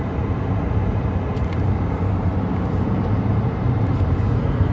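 Car cabin noise while driving: a steady low hum of engine and tyres on the road, heard from inside the car.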